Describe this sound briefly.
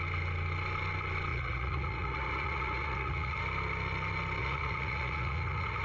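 Two-seater go-kart running at speed, heard from on board.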